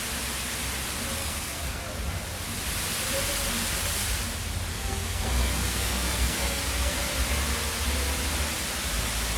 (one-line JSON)
{"title": "E Randoplh, Chicago, IL, USA - Street Level", "date": "2017-06-09 14:40:00", "description": "Using a zoom recording device, walked along the fountain at street level.", "latitude": "41.88", "longitude": "-87.62", "altitude": "179", "timezone": "America/Chicago"}